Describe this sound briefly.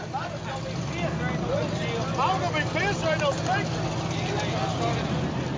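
A vehicle engine idling steadily under several people talking.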